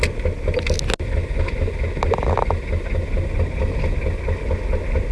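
Fishing boat's engine idling, a steady low pulsing throb. A few sharp clicks come about a second in, and a short clatter of clicks near three seconds.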